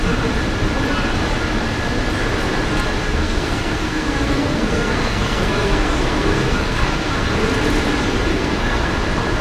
Mannheim Hauptbahnhof, Deutschland - main station walking
ideling at Mannheim Haupbahnhof, waiting for a connecting train to Salzburg, strolling around shopiing areas, pedestrian underpass and so on
(Sony PCM D50, Primo EM172)